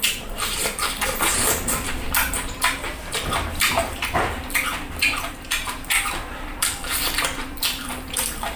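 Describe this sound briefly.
A person eating by hand close to the microphone: wet chewing, lip smacks and squishes of soft fufu and saucy chicken, a dense run of small clicks. A faint steady low hum lies underneath.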